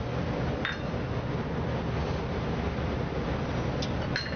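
Small stainless steel measuring cups clinking against each other and the metal mixing bowl: one light ringing clink about a second in and a few more near the end. Under them runs a steady low rumble of kitchen background noise.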